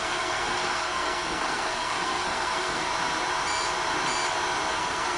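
Ender 3 Max 3D printer running as it lays down the first layer: a steady whir of the cooling fans and stepper motors driving the print head. Two brief high-pitched beeps come about half a second apart past the middle.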